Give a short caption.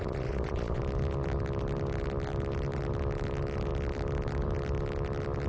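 Single-cylinder four-stroke engine of a Yamaha R125 with a Malossi 180 cc kit, ridden under load: its pitch climbs slowly as it pulls through each gear.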